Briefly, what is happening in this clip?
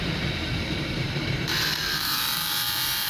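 Electric motor spinning an abrasive sanding wheel.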